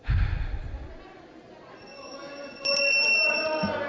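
The Senate president's hand bell rung rapidly several times for about a second near the end, calling the chamber to order. A soft low thump comes about a quarter second in.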